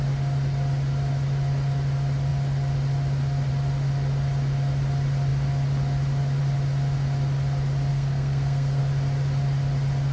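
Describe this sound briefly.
Steady cockpit drone of a Bombardier Challenger 350 business jet in its climb after takeoff: a constant low hum with a faint thin higher tone above it and an even rushing noise, unchanging throughout.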